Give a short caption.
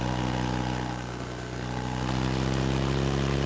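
BMW Rockster's boxer-twin engine pulling the bike through corners.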